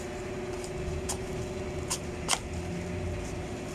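Hands fitting plastic parts onto a gel-ball blaster: four sharp plastic clicks and some handling noise as the gel-ball hopper is pushed into its mount, over a steady low hum.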